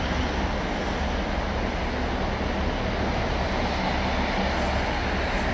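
A New Routemaster double-decker bus idling: a steady low rumble with an even hiss over it.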